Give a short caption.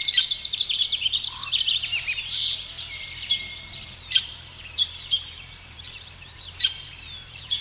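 Several wild birds singing at once, faint: a mix of chirps and trills.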